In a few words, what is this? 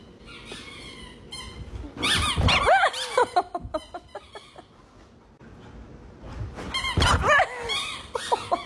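dog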